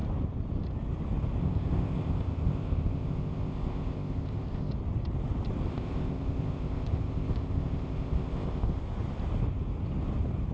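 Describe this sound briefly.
Wind buffeting the microphone: a steady low rumble throughout, with a few faint ticks.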